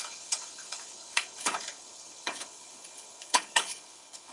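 Irregular metallic clicks and light knocks as a driveshaft and its U-joint yoke are shifted and set in a bench vise, with a few sharper knocks in the second half.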